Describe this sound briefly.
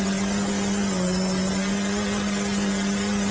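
Quadcopter's electric motors and propellers buzzing steadily in flight, heard close from a camera mounted on the craft.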